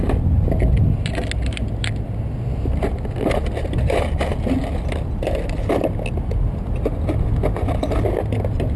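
Screws and bits clicking and rattling in a small plastic case as they are picked through by hand: scattered, irregular sharp clicks over a steady low rumble.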